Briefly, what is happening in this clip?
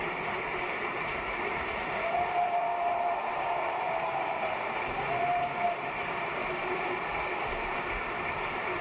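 Steady audience applause for the dancers' curtain-call bows.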